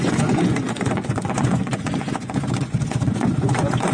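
Handline hauled in hand over hand by gloved fishermen: a dense run of crackling, scraping and rubbing as the nylon line and gloves work against each other and the boat's side.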